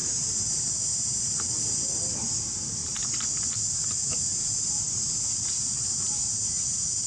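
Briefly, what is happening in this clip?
A steady, high-pitched chorus of insects, with a few short clicks scattered through it.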